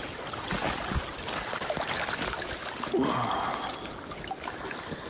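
Small waves lapping and splashing faintly against shoreline rocks, with scattered little slaps of water. A short pitched sound, like a brief call or voice, breaks in about three seconds in.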